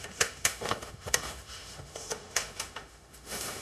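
Trading cards and their packs handled close by on a wooden table: an irregular run of sharp clicks and taps, a few a second, turning to a denser rustle near the end.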